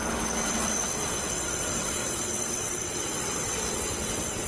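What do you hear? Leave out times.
Diesel-hauled sightseeing train passing on a rural single-track line: engine running under the steady rush and clatter of wheels on rail, heard in two separate passes with an abrupt cut between them.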